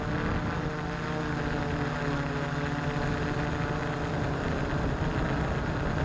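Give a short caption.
Electric motors and propellers of an S650APM hexacopter running steadily, heard from a camera mounted on the craft itself. Their tones shift in pitch as the throttle changes while it descends to a low hover.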